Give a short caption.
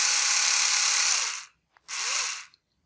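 Worx WX240 4V mini cordless electric screwdriver running unloaded in about ten separate bursts, switched on and off by its button.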